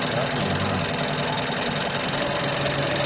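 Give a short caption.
Gtrobel GDB-360HTC industrial blindstitch sewing machine running steadily as it stitches a hem in coat fabric.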